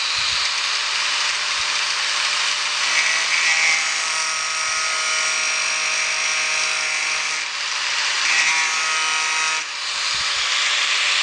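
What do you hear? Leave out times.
Electric angle grinder running with a thin disc cutting a relief groove into the corner of a steel door-skin flange. The grinding noise is steady, and a whine over it comes and goes as the disc bears into the metal.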